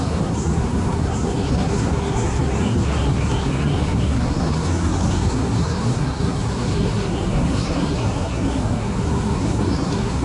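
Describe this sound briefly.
Shallow creek running over a gravel riffle, a steady rushing, with songbirds giving short, high notes again and again throughout.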